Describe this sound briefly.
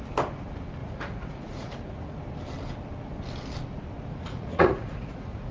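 Carving knife paring a dry birch block: short scraping cuts at uneven intervals.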